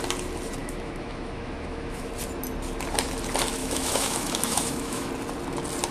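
Gram flour (besan) spooned into a stainless steel bowl of sliced cabbage and onion: faint soft rustles and a few light spoon clicks, over a faint steady hum.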